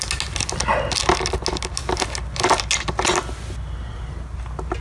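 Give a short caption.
Loose steel saw chain from an 18-inch Oregon bar-and-chain being handled and fitted onto a chainsaw bar and sprocket: metal links clicking and rattling.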